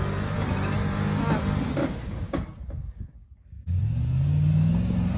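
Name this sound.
SUV engine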